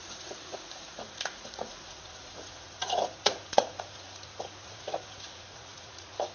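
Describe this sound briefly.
Spice paste of onion, garlic, pandan and chili flakes frying in oil in a metal saucepan, with a steady sizzle.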